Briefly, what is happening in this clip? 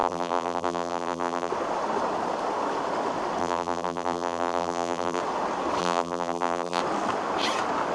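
Mountain stream running over rocks in a steady rush of water.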